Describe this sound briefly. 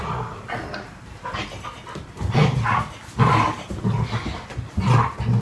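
A large dog panting in uneven bursts during rough hands-on play on a rug, with scuffling of paws and hands.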